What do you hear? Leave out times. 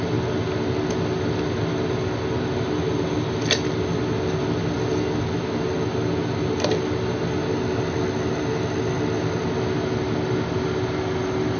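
Steady machine hum with a rushing noise, broken by a few faint clicks and clinks spaced through it.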